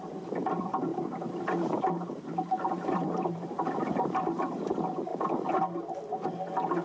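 Water sloshing and slapping against a small boat's hull, with scattered small splashes and a steady hum underneath.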